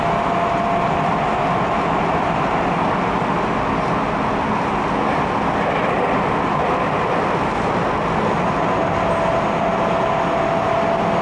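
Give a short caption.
Tokyo Metro 10000 series subway train running at steady speed, heard from inside the car: an even rumble of wheels on rail.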